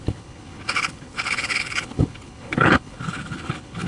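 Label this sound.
rotary tool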